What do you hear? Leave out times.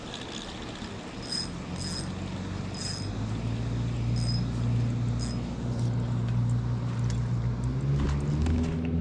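An engine running and growing louder.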